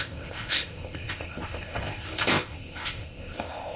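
A few light knocks or clicks, the loudest about two and a half seconds in, over a faint steady high-pitched tone.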